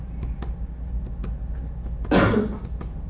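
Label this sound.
computer keyboard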